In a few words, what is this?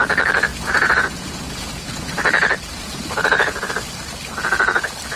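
frog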